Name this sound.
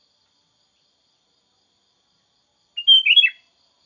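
bulbul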